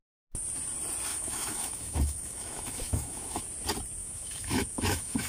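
Hands brushing and scraping loose dry soil: a burst of brushing at the start, then a few scattered soft scrapes and taps, over a steady high thin whine.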